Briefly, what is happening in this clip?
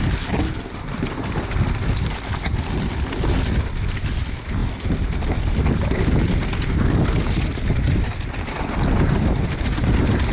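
Wind buffeting the camera microphone while an e-mountain bike rides a wet trail, with continuous tyre rumble and frequent rattles and knocks from the bike over rough ground.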